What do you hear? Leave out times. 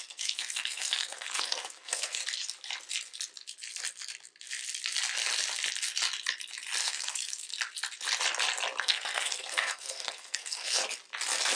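Close-up crinkling and crackling of a plastic trading-card pack wrapper as a stack of cards is pulled out and handled, a dense run of small crackles.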